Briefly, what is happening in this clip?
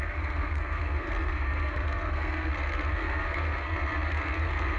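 Steady wind noise on the microphone of a GoPro camera mounted on a road bike while riding: a loud low rumble with a hiss above it.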